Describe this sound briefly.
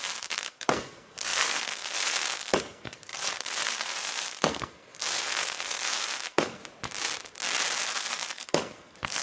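Firework battery.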